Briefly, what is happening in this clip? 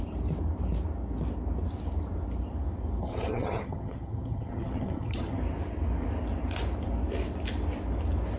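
Eating with the fingers: wet squishing as rice is mixed with spinach curry and dal on a steel plate, with chewing and lip smacking making a run of soft clicks and a few louder smacks, over a steady low hum.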